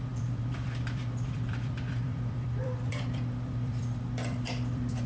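Light clicks and scrapes of a metal utensil against a metal muffin tin as smoked bacon bowls are pried loose, over a steady low hum. The sharpest clicks come about three and four and a half seconds in.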